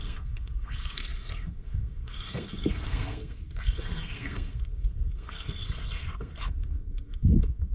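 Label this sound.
fishing reel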